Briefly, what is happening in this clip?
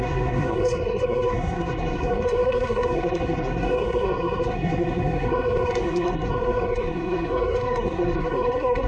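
Fire engine's two-tone siren sounding without a break, alternating evenly between a high and a low note, heard from inside the cab over the truck's engine running.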